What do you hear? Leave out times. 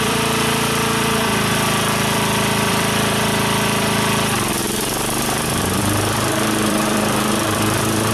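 A Scag 36-inch Advantage walk-behind mower with its Kawasaki FC420V single-cylinder engine running loud and steady while mowing.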